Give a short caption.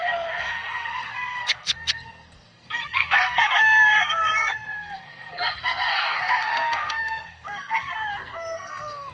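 Several gamefowl roosters crowing across the yard, their crows overlapping in repeated bouts.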